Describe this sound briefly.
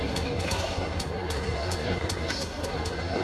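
Two diesel-electric locomotives running light past at low speed. Their engines give a steady low drone over a rapid run of clicking from the wheels over rail joints and switchwork.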